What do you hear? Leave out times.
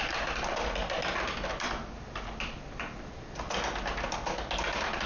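Typing on a computer keyboard in quick runs of key clicks broken by short pauses.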